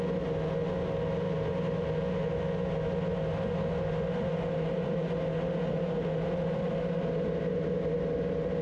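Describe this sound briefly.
Brushless motors and propellers of a GepRC MOZ7 7-inch long-range FPV quadcopter whining steadily in cruise flight, heard through the drone's onboard GoPro, with the pitch wavering only slightly.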